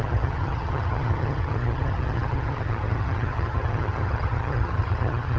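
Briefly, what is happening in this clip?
GE ES44 diesel-electric locomotive running with a steady low rumble.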